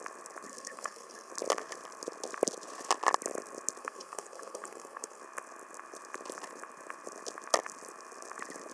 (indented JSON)
{
  "title": "Senheida, Latvia, strong VLF atmospheric electricity",
  "date": "2020-07-30 22:00:00",
  "description": "recorded with VLF receiver. some tweakers are heard",
  "latitude": "55.77",
  "longitude": "26.74",
  "altitude": "156",
  "timezone": "Europe/Riga"
}